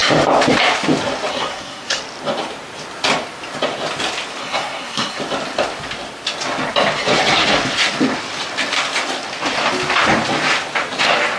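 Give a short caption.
Drywall joint tape and popcorn ceiling texture being torn and scraped away from the ceiling corner by hand.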